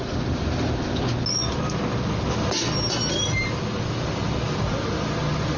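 Steady rumbling kitchen noise around a frying pan on a stainless-steel stove, with a few sharp clinks and short high squeaks about halfway through.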